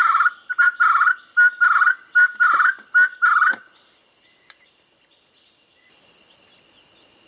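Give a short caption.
Ferruginous partridge calling.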